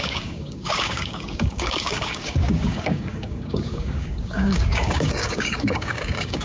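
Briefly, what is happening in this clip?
Steady low rumble of wind and lapping water around a small fishing boat.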